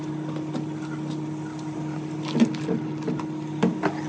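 A pot of seafood-boil broth with sausages bubbling on the stovetop: faint scattered pops and ticks over a steady low hum.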